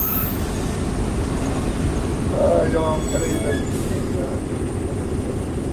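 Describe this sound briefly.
Passenger train running, heard from an open window on board.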